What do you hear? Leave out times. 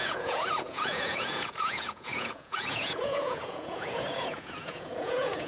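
Electric motors and geared drivetrains of radio-controlled scale rock crawlers whining as they crawl, the pitch swooping up and down in quick short swells with the throttle.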